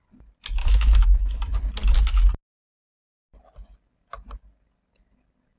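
Typing on a computer keyboard: a fast run of keystrokes lasting about two seconds, followed by a few separate clicks.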